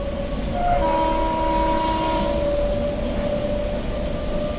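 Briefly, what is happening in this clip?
Running noise of a moving passenger train, heard at an open carriage window, with a steady whine throughout.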